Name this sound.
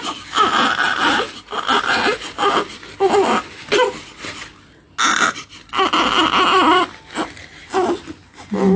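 baby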